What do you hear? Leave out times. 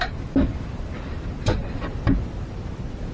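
Half a dozen sharp clicks and knocks at uneven intervals.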